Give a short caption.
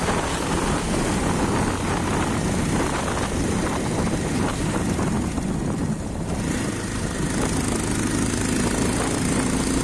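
Bajaj Pulsar 220F's single-cylinder engine running while the bike rides along at road speed, almost buried under a steady rush of wind and road noise.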